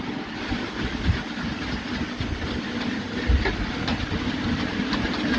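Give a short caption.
OO gauge model freight train running along the track: a steady rumble of wheels and motor that grows louder as the train comes closer.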